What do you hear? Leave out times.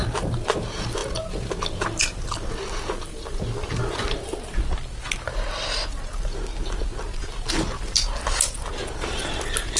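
Eating whole roasted chicken: chewing and biting, with a close, steady run of small crunches and wet clicks.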